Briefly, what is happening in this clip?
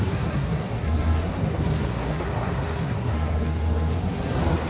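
Sea water rushing and churning in the wake of a moving boat, with wind buffeting the microphone as a steady low rumble.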